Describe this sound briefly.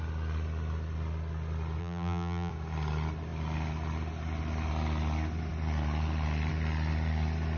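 Mahindra Arjun 555 DI tractor's four-cylinder diesel engine working steadily as it pulls a loaded trolley, getting louder as it comes closer.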